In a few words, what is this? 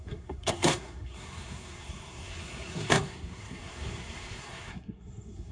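power drill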